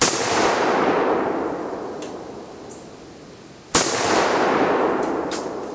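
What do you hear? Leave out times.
Three 12-gauge blank shots from the AK-pattern semi-automatic shotgun built into an OT-64 APC's turret cannon.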